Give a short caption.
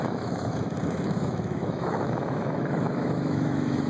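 A procession of cruiser and touring motorcycles riding past one after another, their engines running steadily.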